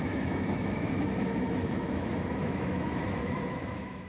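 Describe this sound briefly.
Suburban electric train running along the tracks, with wheel-on-rail rumble and a motor whine that rises steadily in pitch as the train picks up speed.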